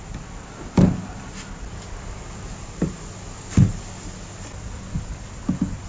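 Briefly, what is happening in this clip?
Wooden marble-run track pieces being set down and knocked into place on stacked plastic building blocks: a few sharp wooden knocks.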